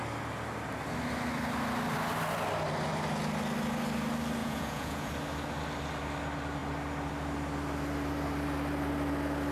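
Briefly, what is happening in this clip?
Highway traffic: vehicles passing in several swells of tyre and wind noise, over the steady low drone of a heavy engine, likely a tractor-trailer's diesel, whose pitch shifts in steps a few times.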